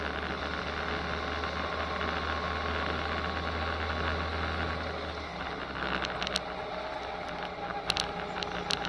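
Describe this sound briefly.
Rental go-kart's small engine running steadily under the onboard camera, its note drifting slightly up and down as the speed changes.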